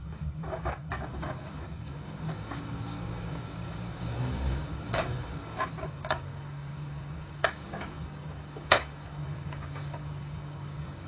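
A thin metal rolling rod clicks and knocks against a tabletop while a sheet of floured dough is wrapped onto it, with soft rubbing of hands on the dough. There are scattered sharp knocks, the loudest near the end, over a low steady hum.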